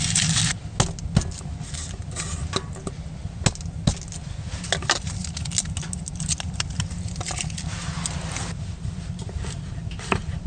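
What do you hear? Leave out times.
Garlic cloves being peeled by hand.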